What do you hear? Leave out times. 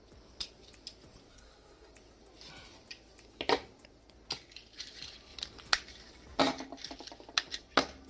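Hard plastic parts of a Super Minipla snap-together robot model clicking and knocking as they are handled and fitted together. The clicks come at irregular intervals.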